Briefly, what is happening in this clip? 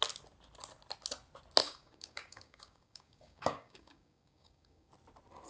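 Scissors snipping cardboard and tape, with faint crinkling in between; a few sharp snips stand out.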